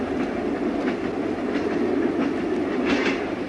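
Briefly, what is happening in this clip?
A moving train heard from inside the carriage: a steady low rumble with the wheels clicking over the rail joints at irregular intervals.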